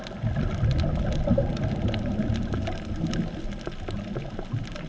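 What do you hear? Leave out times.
Muffled underwater water noise heard through a GoPro's waterproof housing.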